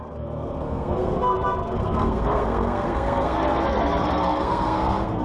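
Road traffic: vehicle engines running and changing pitch, with a short horn toot about one and a half seconds in.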